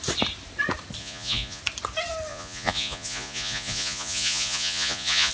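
Ginger tabby cat giving several short greeting meows, spaced a second or more apart, with faint clicks between them.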